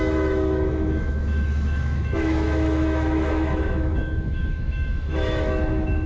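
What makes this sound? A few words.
train horn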